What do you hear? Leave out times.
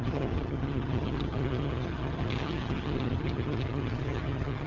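Steady low wind rumble on the microphone while cycling along a city street, with traffic noise. Two vehicles pass.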